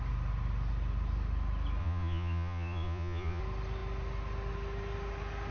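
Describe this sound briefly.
A car engine idling with a steady low rumble and a faint hum.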